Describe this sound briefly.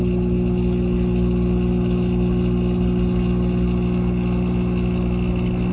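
Goldfish-tank air pump and filter running with a steady hum and a light sound of moving water.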